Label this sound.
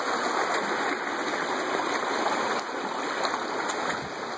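river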